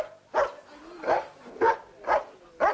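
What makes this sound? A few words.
dog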